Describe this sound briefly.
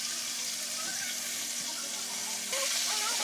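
Fish sizzling steadily as it fries in hot oil in a wok over a portable butane gas burner. Faint wavering whines come and go over the hiss.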